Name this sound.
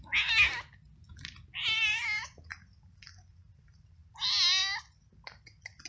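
cat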